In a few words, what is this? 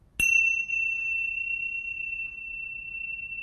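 chime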